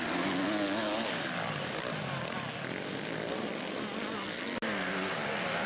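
Motocross bike engines revving, their pitch rising and falling as the riders open and close the throttle, with a brief break in the sound about four and a half seconds in.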